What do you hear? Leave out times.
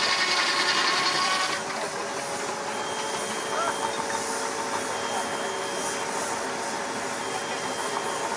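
Steam traction engine belt-driving a saw bench. The blade whines through a log, its pitch sagging slowly under load.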